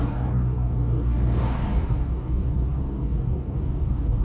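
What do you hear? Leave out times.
Car driving in light traffic, heard from inside the cabin.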